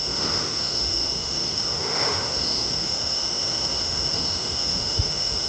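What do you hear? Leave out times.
Night insects trilling steadily in one high, even tone.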